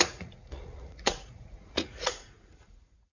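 A handful of sharp, irregular clicks over a low rumble, fading out shortly before the end.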